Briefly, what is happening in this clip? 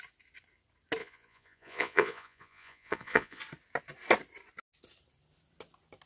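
Dry bamboo sticks and slats scraping, rustling and knocking together in irregular bursts as they are handled and laid by a fire.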